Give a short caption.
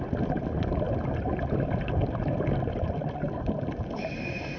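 Scuba regulator breathing, recorded underwater.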